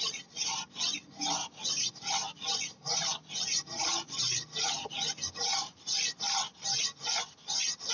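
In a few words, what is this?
whetstone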